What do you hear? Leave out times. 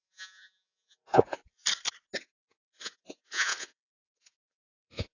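Scattered crunching and rustling of dry, papery birch bark and tinder being handled and packed into a small folding wood stove, with boots shifting on crusty snow.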